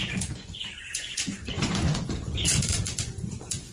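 Soft rustling and handling noises with scattered small clicks, like a phone being moved and bedding shifting.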